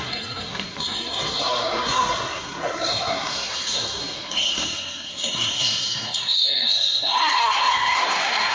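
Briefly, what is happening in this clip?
Basketball bouncing on a gym's hardwood court during a game, with voices from players and spectators echoing in the large hall.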